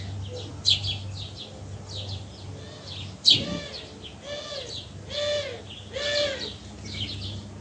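Small birds chirping and twittering, faint and repeated throughout, with three louder short arching calls in a row about halfway through. A single sharp click a little over two and a half seconds in, over a faint steady low hum.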